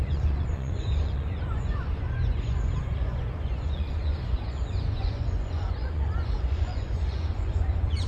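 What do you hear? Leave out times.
Outdoor park ambience.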